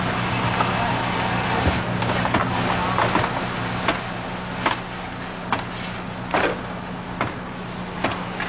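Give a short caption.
Steady engine hum, typical of fire apparatus running at a fire scene, with repeated sharp knocks and cracks of firefighters' tools and debris on the roof.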